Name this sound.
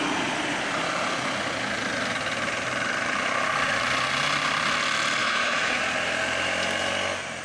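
vehicle engine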